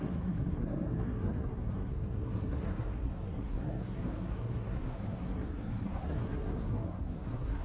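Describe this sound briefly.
Steady wind buffeting the microphone: a loud, even low rumble.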